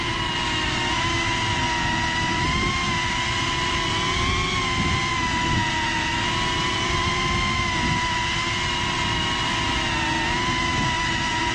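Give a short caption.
FPV quadcopter's electric motors and propellers whining steadily as it orbits, the pitch wavering slightly with small throttle changes.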